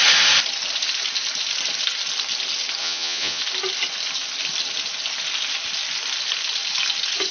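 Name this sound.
frying fish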